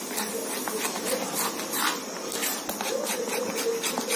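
Steel spoon scraping and clicking irregularly against a plastic bowl while gently folding thick chocolate cake batter.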